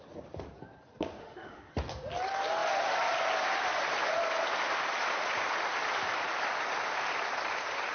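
A few thumps of feet landing on the stage as a man jumps over a row of chairs. About one and a half seconds in, a studio audience breaks into loud applause with a brief whoop, and the clapping goes on steadily.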